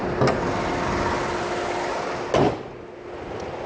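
Steady hum of a parking garage with one held tone, a light knock about half a second in, and a single loud thump a little past halfway.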